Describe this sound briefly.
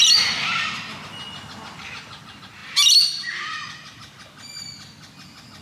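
Birds calling.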